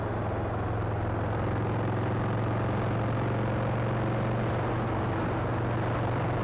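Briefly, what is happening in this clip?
Vehicle engine running at a steady highway cruising speed: a constant low drone over loud road and wind noise.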